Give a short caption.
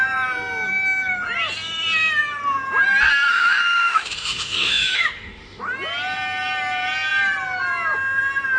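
Cats caterwauling: a string of long, drawn-out, wavering yowls, one after another, the hostile yowling of cats squaring up before a fight.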